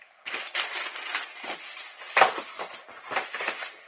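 Tissue wrapping paper crinkling and rustling in a run of short, irregular bursts as a sneaker is taken out of its box and handled, loudest a little past the middle.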